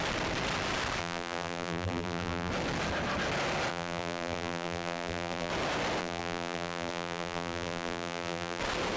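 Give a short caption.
Racing go-kart engine running hard, heard from the driver's seat under heavy wind buffeting on the onboard microphone.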